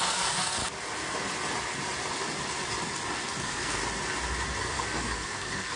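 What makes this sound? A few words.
hiss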